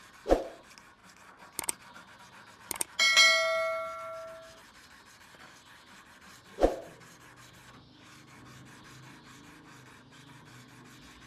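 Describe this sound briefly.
Sandpaper rubbed by hand along a rusty steel knife blade to take off the rust, a faint scratchy hiss of strokes.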